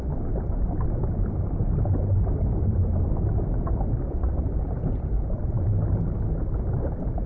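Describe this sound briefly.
Underwater water ambience: a steady, muffled low rumble of moving water, with scattered faint ticks.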